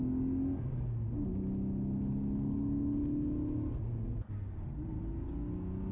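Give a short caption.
Porsche 964's air-cooled flat-six, heard from inside the cabin, pulling hard through the gears: the engine note climbs in pitch and drops back at each upshift, about four pulls in all.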